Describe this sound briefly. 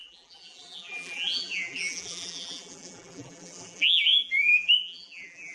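Orange-headed thrush singing.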